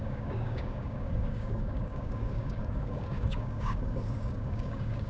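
Steady wind rumble on the microphone over water lapping at a fishing boat's hull, with a few faint clicks.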